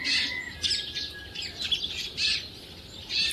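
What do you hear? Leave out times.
Eurasian tree sparrows chirping faintly.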